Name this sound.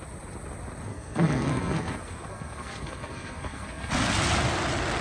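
car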